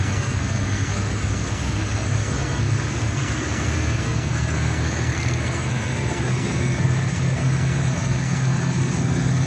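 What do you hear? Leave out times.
Dump truck's diesel engine running steadily while the truck drives along, heard from inside the cab with a broad rush of road noise.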